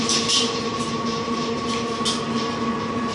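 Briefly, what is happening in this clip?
A steady machine hum at several fixed pitches, with scattered brief scuffs and clicks from two dogs play-wrestling on a wooden slatted mat.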